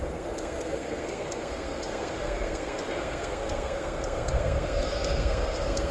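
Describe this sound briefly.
Steady hum of a parked Boeing 787 airliner and its apron equipment, with swells of higher whine coming and going and scattered faint high ticks throughout.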